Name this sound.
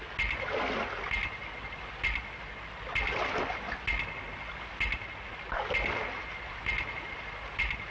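clock timer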